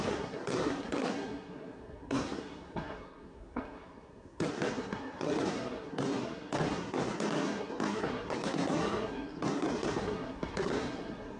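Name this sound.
fireworks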